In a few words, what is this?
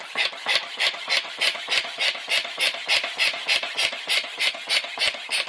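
balloon pump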